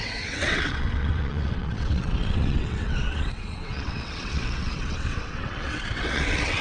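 Arrma Mojave 6S EXB RC truck driving hard over rough dirt: its brushless electric motor whines up and down over the noise of the tyres on the ground. Heavy wind buffets the microphone.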